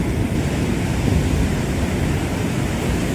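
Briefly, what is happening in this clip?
Ocean surf breaking and washing up the beach in repeated swells, with wind noise on the microphone.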